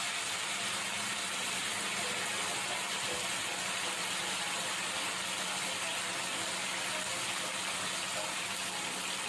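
Batter-coated chicken drumsticks sizzling steadily as they shallow-fry in oil in a grill pan, over a steady low hum, with a short tap near the end.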